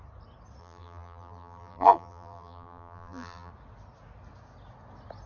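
A dog barks once, loudly, about two seconds in, followed about a second later by a fainter, lower bark.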